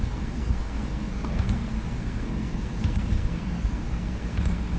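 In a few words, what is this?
computer mouse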